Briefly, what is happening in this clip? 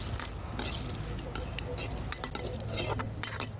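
Cumin seeds and bay leaf sizzling in hot mustard oil in a wok, tempering for a curry, while a metal ladle stirs and scrapes against the pan.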